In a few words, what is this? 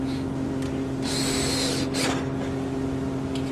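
drill driver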